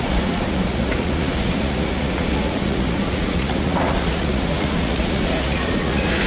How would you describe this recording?
several touch screens for product browsing, it seems as if someone is knocking on the inside of the screen, the city, the country & me: june 16, 2010